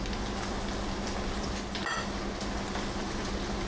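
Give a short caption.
Breaded chicken pieces deep-frying in hot soybean oil in a wok: a steady sizzle peppered with small pops and crackles.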